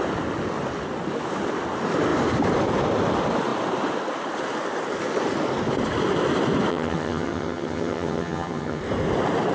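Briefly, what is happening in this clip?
Small sea waves washing onto a sandy beach.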